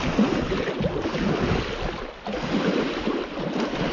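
Choppy lake water lapping and splashing against a rock shoreline, with wind on the microphone.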